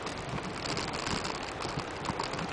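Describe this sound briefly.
Bicycle rolling over a rough dirt path strewn with stones: tyres crunching on gravel and the bike rattling over the bumps, a dense crackle with irregular knocks.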